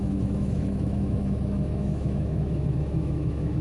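Steady running hum of a plow truck with a Fisher Poly-Caster 2.5-yard salt spreader working in its bed, the spreader's conveyor turning.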